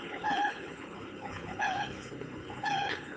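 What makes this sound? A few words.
animal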